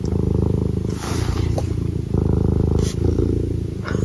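Domestic cat purring close to the microphone, a steady low rattle that swells and eases in level.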